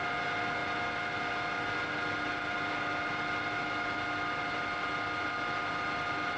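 Kingston HJ-1100 tool room lathe running, its headstock drive giving a steady whine of several held tones over an even mechanical hum.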